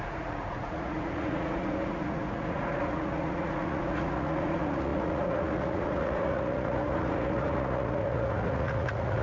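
Steady engine drone with a slowly shifting hum that grows a little louder in the middle, with two short clicks about eight and a half seconds in.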